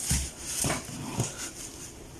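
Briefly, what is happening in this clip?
Handling noise from sewing a curly hair bundle onto a wig cap by hand: soft rustling of hair and thread.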